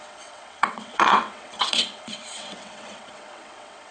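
A few short knocks and clinks as the wooden wedge of a wooden coffin smoother is set into the plane's wooden body and the steel plane iron is handled, the loudest a little over a second in.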